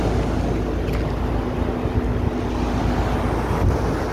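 Small waves washing onto a sandy shore with wind on the microphone, over a steady low hum from a boat engine out on the water. A brief low thump comes near the end.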